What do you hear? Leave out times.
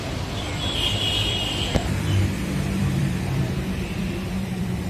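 Steady rumble of road traffic.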